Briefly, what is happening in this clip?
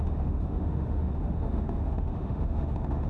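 Car driving at steady speed, heard from inside the cabin: a steady low rumble of engine and tyre noise.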